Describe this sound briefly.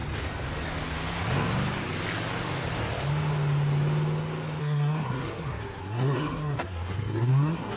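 Off-road race truck engines revving hard again and again, the pitch rising and falling with each throttle stab, as the trucks push through mud and over rock and dirt berms.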